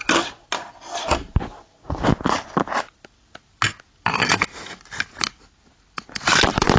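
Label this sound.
trading cards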